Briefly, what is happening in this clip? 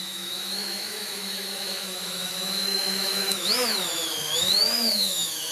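Electric motors and propellers of a small multirotor drone whirring in flight.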